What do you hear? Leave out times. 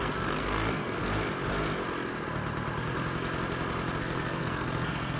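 Old Kinetic Honda scooter's small two-stroke engine running, first at idle.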